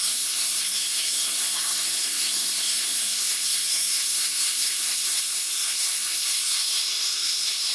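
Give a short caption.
Electric angle grinder with a sanding pad running at speed against a wooden knife handle.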